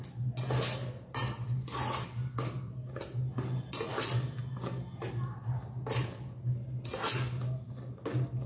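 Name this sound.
spoon stirring pot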